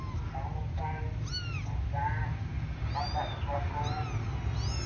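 Young kittens mewing: about four high-pitched mews in a row, each falling in pitch, over a steady low hum.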